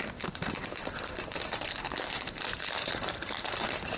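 Clear plastic packaging bag crinkling and crackling as a pen is pulled out of it by hand. The crackle stops about four seconds in.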